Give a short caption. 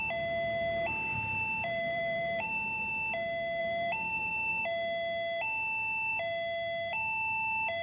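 Railway level-crossing alarm, a newly installed unit, sounding its warning.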